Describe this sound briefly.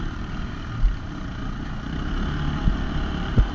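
ATV engine running steadily while riding over a rough grass track.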